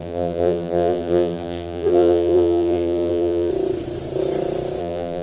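Vehicle engine running under load on a dirt track: an uneven, pulsing note for the first second or so, then a steady, stronger note from about two seconds in that eases a little near the end.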